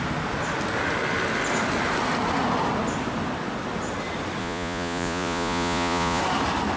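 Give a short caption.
Road traffic noise.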